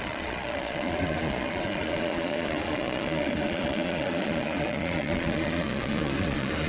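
Steady mechanical hum with a constant mid-pitched whine over a low rumble.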